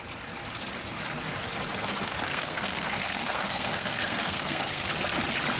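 Watery sewage sludge pouring and splashing as a five-gallon pail is emptied into a screw press hopper, with liquid running out through the press's perforated screen. The rushing grows louder over the first couple of seconds, then holds steady.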